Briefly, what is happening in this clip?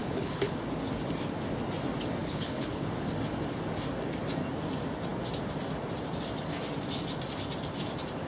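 Small clicks and scrapes of hand work as the timing-belt tensioner nut is fitted and set on a VW AHU diesel engine.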